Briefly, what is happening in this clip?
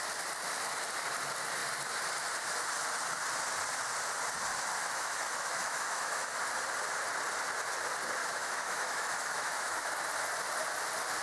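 Several Lionel O-gauge model trains running at once.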